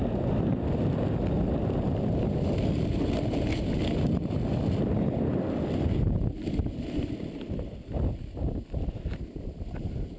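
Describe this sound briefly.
Rushing wind buffeting a GoPro's microphone while riding fast down a ski run.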